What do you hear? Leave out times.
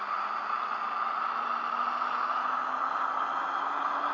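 Electric-train traction-motor hum of an ÖBB 4020 from an ESU LokSound 5 sound decoder, played through the H0 model's small loudspeaker, rising steadily in pitch as the train pulls away over a steady rushing noise.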